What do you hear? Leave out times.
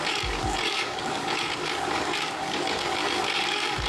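Electric blender running, grinding raw chicken breast with boiled potato and spices into a paste.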